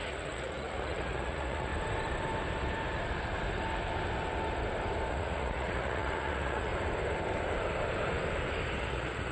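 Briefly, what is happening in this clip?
Jet airliner engine noise.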